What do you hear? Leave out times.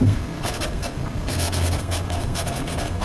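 Felt-tip permanent marker writing on paper: a faint run of short scratchy strokes.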